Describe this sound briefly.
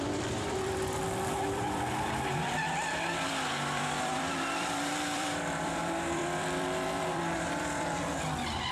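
Supercharged Ford pickup's V8 revving hard during a tyre-smoking burnout, with tyre squeal, the revs rising and falling again and again.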